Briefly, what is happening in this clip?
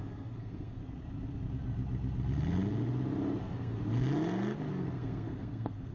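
Rover 3.5-litre V8 of a 1982 Rover 3500 Vanden Plas, heard at its tailpipe, being revved in neutral.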